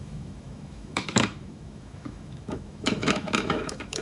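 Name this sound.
makeup tools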